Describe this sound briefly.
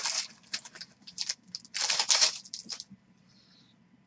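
Foil wrapper of a 2020 Panini Origins Football card pack crinkling and tearing as it is ripped open by hand.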